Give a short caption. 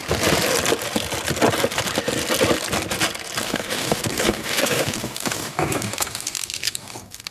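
Dishes and dishwasher racks clinking and knocking in scattered sharp strokes.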